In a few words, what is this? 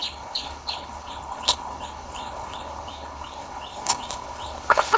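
chicken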